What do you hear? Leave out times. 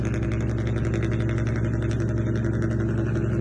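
Steady low engine drone with a fine, even throb, like a ship's diesel idling, for the remote-control model ship.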